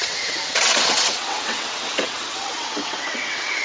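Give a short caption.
Dry leaf litter rustling and crackling as macaques scamper over the forest floor.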